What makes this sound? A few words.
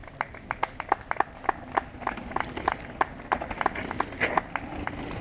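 clapping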